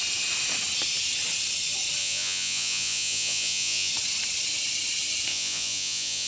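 Steady high-pitched insect chorus, a dense shrill hiss that holds without a break, with a few faint clicks and rustles of greens being pulled and cut.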